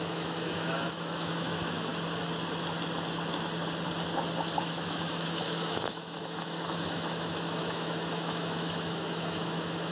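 Donut dough deep-frying in hot oil in a kadai: a steady bubbling sizzle.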